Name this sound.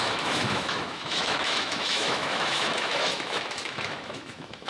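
plastic sheeting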